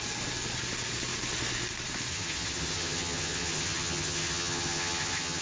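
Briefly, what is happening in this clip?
Diced onion and garlic sizzling in olive oil in a cast iron skillet over medium heat: a steady hiss with small crackles and pops scattered through it.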